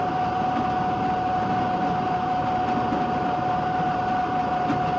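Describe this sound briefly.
Fire patrol rail vehicle running steadily along the track: continuous engine and running noise with a constant high-pitched whine over it.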